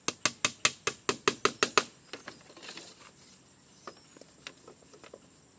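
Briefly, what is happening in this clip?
Rapid hammering.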